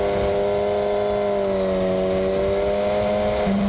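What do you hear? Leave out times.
Sport motorcycle engine at high revs on a track lap, its pitch climbing under acceleration and sinking as the bike slows for corners, with a few brief breaks and jumps in pitch at gear changes.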